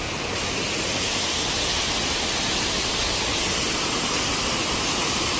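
Sea water washing, heard as a steady, even rush with no breaks or separate splashes.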